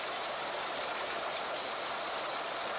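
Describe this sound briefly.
Tractor engine running with its ridging implement at work, heard close up at the implement's granule hopper: a loud, steady mechanical noise with no breaks.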